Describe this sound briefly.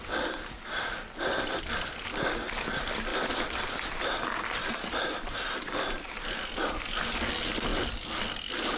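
A mountain-bike rider breathing hard, in repeated heavy breaths, while pedalling uphill. The bike rattles over the dirt forest trail underneath.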